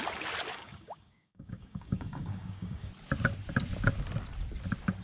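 A hooked northern pike splashing at the water's surface as it is brought to the board. After a brief gap about a second in come repeated knocks and thumps as the fish is handled on the inflatable paddleboard.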